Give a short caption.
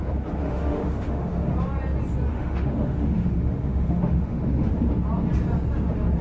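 Commuter train running along the line, heard from inside the carriage: a steady low rumble of the train in motion.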